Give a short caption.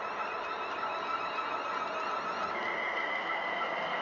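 Model train running on the layout: a steady electric motor whine with a few light clicks from the wheels.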